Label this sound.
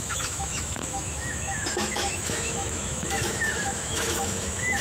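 bird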